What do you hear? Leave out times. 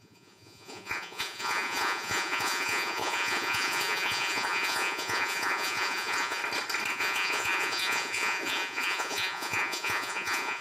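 Small audience applauding.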